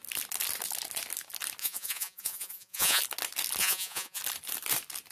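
Stack of Top Gear Turbo Challenge trading cards being handled and flicked through: the cards slide and rub against each other in quick, crackly rustles, with a louder bout about three seconds in.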